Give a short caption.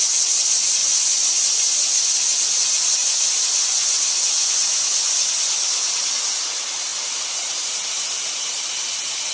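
Cicadas buzzing.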